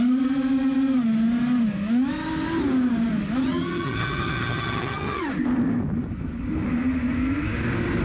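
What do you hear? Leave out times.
FPV racing quadcopter's motors and propellers whining, the pitch rising and falling constantly with the throttle.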